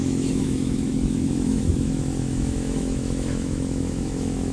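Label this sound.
engine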